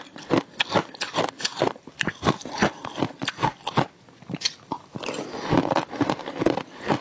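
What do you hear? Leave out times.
Close-miked crunching and chewing of ice mixed with passion fruit pulp.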